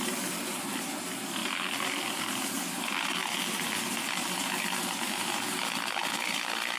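Radio tuned off-station, giving out hiss and crackling static with a faint steady hum; the crackle grows stronger about three seconds in and again near the end.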